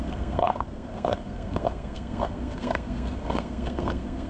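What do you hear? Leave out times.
Close-miked biting and chewing of Cadbury Dairy Milk chocolate.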